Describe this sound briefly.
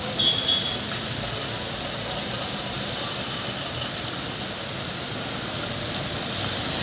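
Passing road traffic: car and motorcycle engines and tyres making a steady rumble and hiss.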